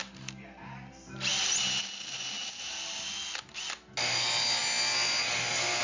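DeWalt cordless drill driving screws into plywood, in several runs of a second or two with short pauses between.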